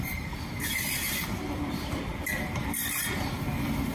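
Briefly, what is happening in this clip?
Merchant Navy class steam locomotive British India Line and its train going by at close range.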